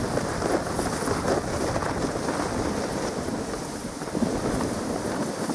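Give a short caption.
Steady rushing, rumbling noise of a dog sled moving over a packed snow trail, with the runners scraping the snow and wind on the microphone.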